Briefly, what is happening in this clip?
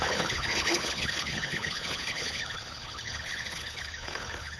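Electric Axial SCX-10 RC scale crawler driving over loose dirt and rocks: its motor and drivetrain running, with bursts of tyres scraping and scrabbling over stones and soil. It fades as the truck climbs away up the slope.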